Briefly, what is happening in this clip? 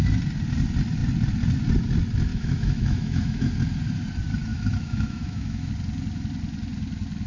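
Turbocharged diesel engine of a modified Thai long-tail racing boat running under way.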